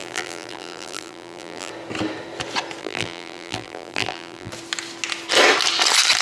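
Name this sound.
card pack wrapper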